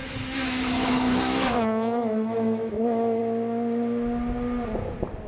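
Rally car passing close at speed with its engine at high revs, and a loud rush of tyre noise as it goes by about half a second in. The engine note then holds steady as the car pulls away, with a short crackle near the end.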